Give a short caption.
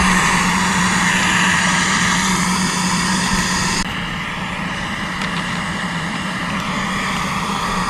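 Canister gas camp stove burner running steadily under a pot of water coming to the boil, a constant rushing hiss with a low hum, its tone shifting abruptly a few times.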